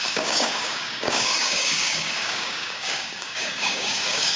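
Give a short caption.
R/C monster truck's electric motors and gearboxes whining as it drives hard on a concrete floor, with the tyres scrubbing. There are several sharp knocks.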